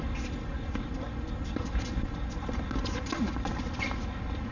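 Tennis rally on a hard court: several sharp knocks of the ball on racket strings and on the court, the loudest just over three seconds in, with players' footsteps.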